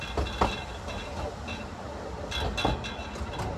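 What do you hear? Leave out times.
Narrow-gauge railway coach running along the track: a steady rumble of wheels on rail, broken by several sharp metallic clanks, with a ringing tone around some of them.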